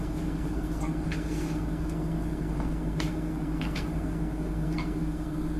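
Chopsticks serving saucy spaghetti from a frying pan onto a ceramic plate: a few faint, scattered clicks and soft wet squishes over a steady low hum.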